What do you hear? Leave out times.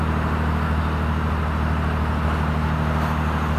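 Fishing trawler's diesel engine running steadily under way, a constant low drone, with water rushing and splashing along the hull from the bow wave.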